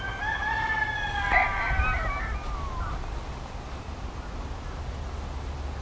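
A rooster crowing once, a single long call of about three seconds that falls in pitch at the end.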